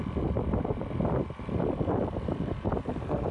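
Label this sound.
wind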